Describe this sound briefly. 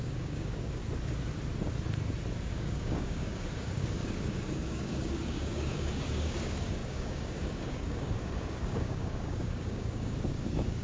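Motorcycle on the move: a steady low rumble of engine and road noise, with wind buffeting the microphone.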